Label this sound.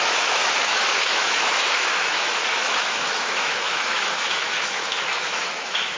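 audience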